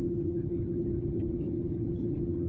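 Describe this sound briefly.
Airliner cabin noise during taxi: the engines at idle give a steady hum over a low rumble.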